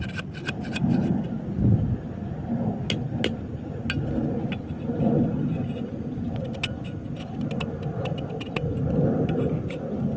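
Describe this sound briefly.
A machete blade knocking and chopping at a fresh bamboo stick on a wooden block, in a long run of sharp, irregular knocks.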